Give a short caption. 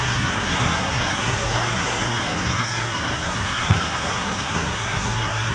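Heavy rain pouring down, heard as a faint, steady hiss.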